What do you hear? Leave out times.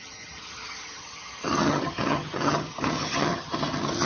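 Numatic Hetty cylinder vacuum cleaner running, its steel wand sucking up small squares of card from a plastic basket: a steady suction hiss broken by irregular bursts of rattling as the pieces clatter up the tube.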